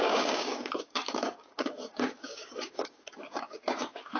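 Packing tape being ripped off a cardboard shipping box, a noisy tear of nearly a second, followed by scattered clicks, knocks and rustles of the cardboard flaps being handled and opened.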